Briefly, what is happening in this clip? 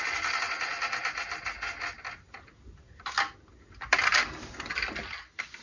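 Small clicks and taps of a diecast model car being handled, its opening doors and hood moving.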